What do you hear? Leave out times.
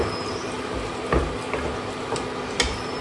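Coconut milk pouring from a small steel pot into a wok of simmering diced vegetables, with a few light metal clinks.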